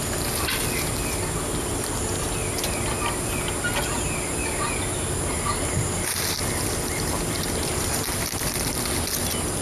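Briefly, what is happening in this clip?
Kittens scrambling on an asphalt-shingle roof and in the leafy branches above it: scattered scratches, taps and leaf rustles.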